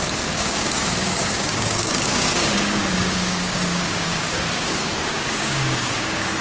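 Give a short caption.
Ferrari 812 Competizione's naturally aspirated V12 running at low revs as the car pulls slowly away, a steady engine note that shifts a little in pitch.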